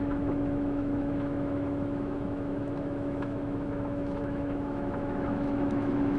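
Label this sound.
car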